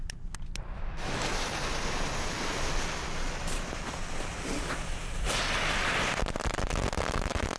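A firecracker chain mat (MAT 210) is lit: a steady hiss from its burning fuse starts about a second in, and about five seconds in the mat goes off in a fast, dense crackle of small bangs that is loudest near the end.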